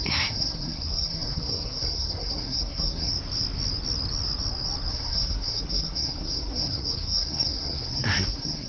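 Crickets chirping in a steady high-pitched trill. Two brief faint sounds come through, about half a second in and near the end.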